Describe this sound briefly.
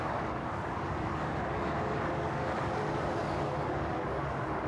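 Steady motorway traffic.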